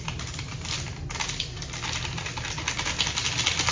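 Crystal-growing powder pouring from a paper packet into a bowl of hot water: a dense, rapid crackle of tiny clicks, thickening partway through, as the crystals hit the water and pop while they dissolve.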